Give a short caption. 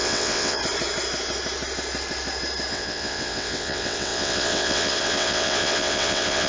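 JTS portable high-pressure air compressor running under load, its pump beating in a fast, even chug while it fills an airgun with the pressure climbing past 2,000 psi.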